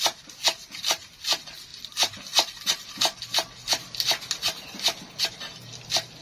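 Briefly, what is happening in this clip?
Cleaver chopping green onions on a round wooden chopping block.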